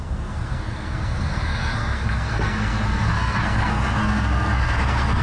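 Wind rumbling on the microphone, with the steady hiss of a passing vehicle swelling gradually louder.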